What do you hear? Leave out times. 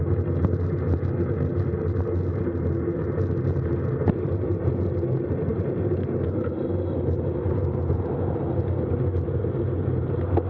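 Steady rush of tyre and wind noise picked up by a camera on a road bike's handlebars while the bike rolls down a paved road.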